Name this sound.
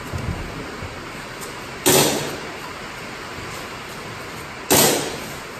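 gunshot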